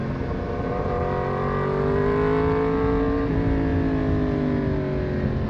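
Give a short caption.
Yamaha MT-10's crossplane inline-four engine heard from the rider's seat.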